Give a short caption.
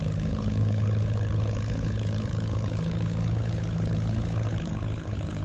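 Antique farm tractor engines pulling a weight-transfer sled under heavy load, the engine note holding steady.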